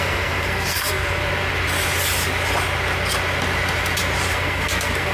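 Paper pages of a hardcover book being turned, then the book closed and turned over: a few soft paper slides and light taps over a steady low hum.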